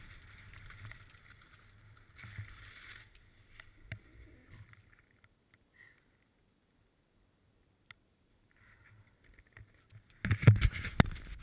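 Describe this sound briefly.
Skis swishing and scraping over snow, picked up by a body-worn action camera.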